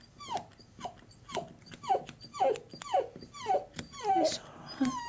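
Tibetan Terrier puppy whimpering in short, falling whines, about two a second, while scissors snip around its feet.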